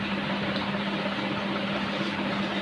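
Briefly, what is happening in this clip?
An electric fan running: a steady whir with a constant low hum.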